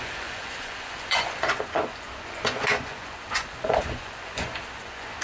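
Cubes of raw sweet potato dropped by hand into a saucepan of hot stock, giving about a dozen short, irregular plops and knocks against the pan, over a faint steady hiss.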